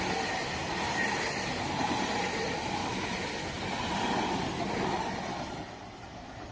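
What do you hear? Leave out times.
Queensland Rail Electric Tilt Train passing at speed: a steady rush of wheels on rail with clickety-clack and a steady whine.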